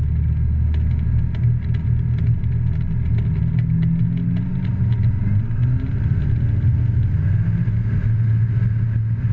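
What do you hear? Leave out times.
Propeller engine of a Just Aircraft Highlander light plane running at low power while it taxis on grass, heard from inside the cockpit. The steady engine hum rises and falls in pitch a couple of times as the power changes.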